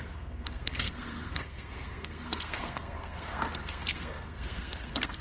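Plastic buckle clips on a sailboat's stack pack sail cover being unclipped by hand: a scatter of sharp clicks and snaps with rustling of the cover fabric, over a steady low rumble.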